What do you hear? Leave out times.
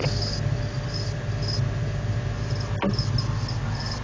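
A high chirp repeats steadily in the background, like a chirping insect.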